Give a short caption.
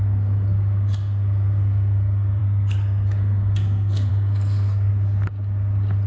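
A steady, loud low hum, with scattered short clicks and smacks of eating close to the microphone: chewing and fingers working rice and pork on a plate.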